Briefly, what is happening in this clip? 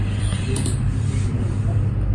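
Computer mouse clicking.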